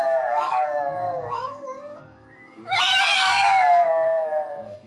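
Pug howling: two long calls, each sliding down in pitch, the second one louder and starting about three seconds in.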